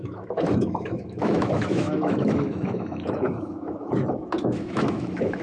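Lake water slapping against the hull of a small aluminum jon boat, with a few sharp knocks on the hull.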